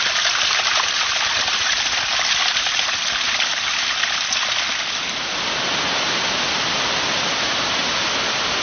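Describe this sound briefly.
Running water: a small waterfall spilling down a mossy rock face and a woodland stream, a steady rushing that steps up and down in level several times.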